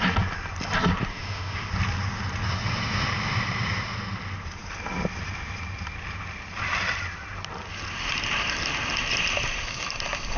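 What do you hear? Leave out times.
Skiboards sliding and scraping over packed snow, with wind rushing on the microphone.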